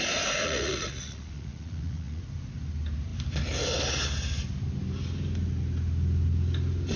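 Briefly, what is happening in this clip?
Cotton embroidery thread drawn through stamped cross-stitch fabric.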